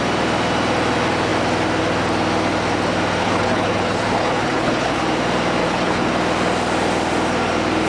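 An engine idling with a steady, even low hum that never rises or falls, over a constant hiss of heavy rain.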